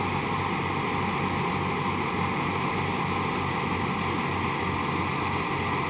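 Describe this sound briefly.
Fiat 480 tractor's three-cylinder diesel engine running steadily under load, driving a wheat thresher through its PTO, with the thresher drum's steady high whine over the engine.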